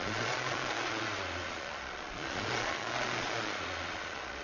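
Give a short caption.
Exhaust of a Mercedes-Benz CLA250's 2.0-litre turbocharged four-cylinder, fitted with a valvetronic catback and catless downpipes, with the exhaust valves closed. It gives three rev blips.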